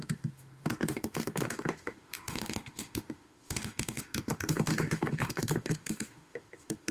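Typing on a computer keyboard: rapid key clicks in several bursts separated by brief pauses.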